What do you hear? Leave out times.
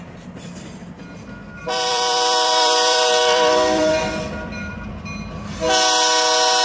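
First Coast Railroad diesel locomotive's multi-chime air horn sounding for a grade crossing: three blasts, the third the longest.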